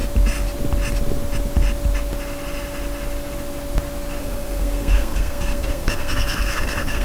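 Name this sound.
pencil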